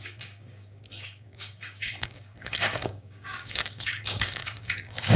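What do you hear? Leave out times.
Scattered rustles, clicks and light knocks of objects being handled in a small tiled room, over a low steady hum.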